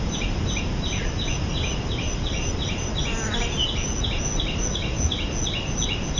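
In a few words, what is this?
animal call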